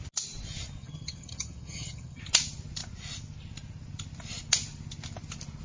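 Sharp snaps and cracks of sticks being worked by hand: loud ones about half a second, two and a half, and just under five seconds in, with smaller clicks between.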